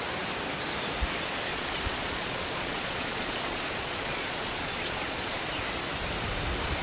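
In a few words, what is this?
trogon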